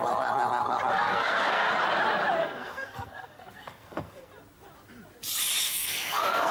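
Studio audience laughing at the punchline; the laughter is loudest for the first couple of seconds, then dies away. It swells again about five and a half seconds in, together with a hiss.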